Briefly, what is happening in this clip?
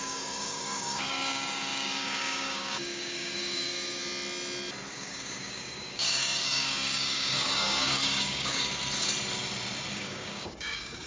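Table saw running and cutting through a thick live-edge wood slab in a slow pass. The sound shifts abruptly in pitch and loudness several times.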